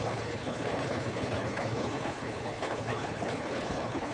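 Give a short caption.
The coaches of an express passenger train rushing past close by at speed, wheels clattering over the rail joints in a steady, rapid rush.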